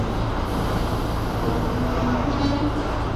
chome nezu, tokyo - street window